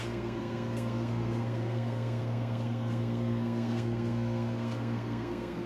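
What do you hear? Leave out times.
Steady low hum of a running machine, such as a room air conditioner or fan, with a few faint clicks over it.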